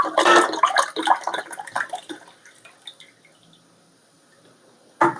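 Water poured from a clear plastic cylinder and a narrow-necked plastic bottle into two ceramic mugs, splashing for about three seconds and then dying away. A couple of sharp knocks near the end.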